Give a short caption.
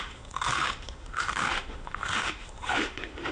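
Close-miked chewing of crunchy kaki-no-tane rice crackers.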